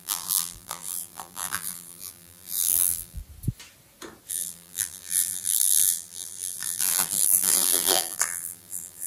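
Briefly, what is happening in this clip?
Small plastic shaker bottles of sequins and confetti shaken over a glass dish of slime: irregular bursts of crisp rattling as the pieces pour out and land, with short quiet gaps between shakes.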